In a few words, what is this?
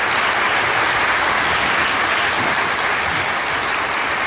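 audience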